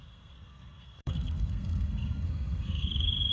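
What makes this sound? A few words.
insect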